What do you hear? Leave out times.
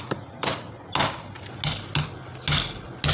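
Hammer driving a steel chisel into a plastered masonry wall, chipping out a hole by hand.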